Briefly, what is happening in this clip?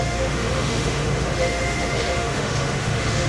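Steady low rumble of a train at the line, with faint thin tones coming and going and a few light high ticks.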